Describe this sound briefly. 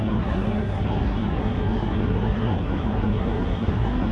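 Steady city background rumble of traffic and machinery.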